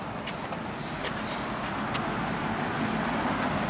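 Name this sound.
traffic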